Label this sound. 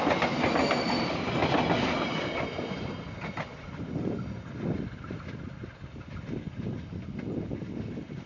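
passenger train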